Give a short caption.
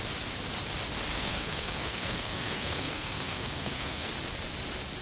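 High-pressure water jet from a DEKTON DK-HPW3500W industrial pressure washer blasting old, hardened cement off a concrete surface: a loud, steady hiss.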